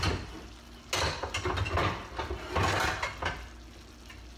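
Pots and pans clattering and knocking as a low kitchen cabinet is rummaged through: a short rattle, then two longer bursts of clatter that die away about three and a half seconds in.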